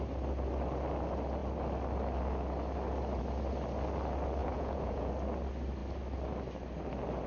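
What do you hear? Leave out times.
Steady low rumble of a coaching launch's outboard motor running, with wind buffeting the microphone.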